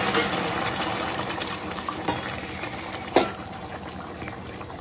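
Hot water poured from a steel saucepan into a steel wok of fried masala paste, a watery rush that tapers off over the first few seconds, then a wooden spatula stirring the thin gravy with two sharp knocks against the pan, the louder one about three and a half seconds in.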